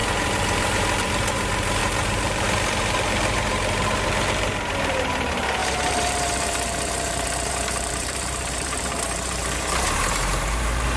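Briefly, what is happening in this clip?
Caterpillar D5 crawler dozer's diesel engine running.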